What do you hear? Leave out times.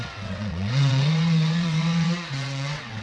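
Two-stroke enduro dirt bike engine running under varying throttle, its pitch rising and falling in short blips.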